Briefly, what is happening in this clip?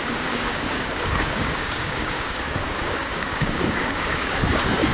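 Whitewater rapids rushing steadily, mixed with wind buffeting on the microphone.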